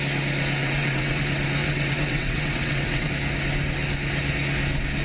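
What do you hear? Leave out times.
2012 LML Duramax 6.6-litre V8 turbodiesel idling steadily, still cold from a cold start, with a deep drone through its 5-inch straight pipe and 8-inch axle-dump tip.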